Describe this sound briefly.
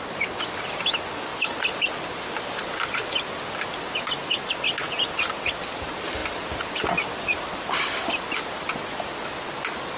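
A small flock of young chickens clucking and making short high chirping calls while they feed, with scattered sharp taps from beaks pecking at the food tray.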